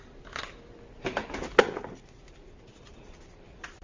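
A few light clicks and knocks, spaced irregularly, with a cluster about a second in and the sharpest click about one and a half seconds in.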